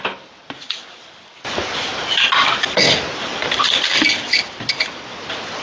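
A glass coffee mug clinking and knocking as it is handled, several sharp clinks in a cluster after a second or two of near silence.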